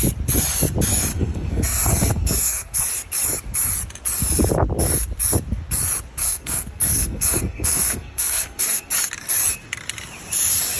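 Aerosol spray can of primer hissing in many short on-and-off bursts as it is sprayed.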